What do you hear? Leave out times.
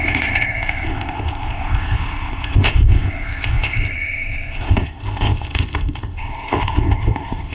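Wind rushing and buffeting over the microphone of a hang glider's frame-mounted camera on final approach to landing, a steady low rumble throughout.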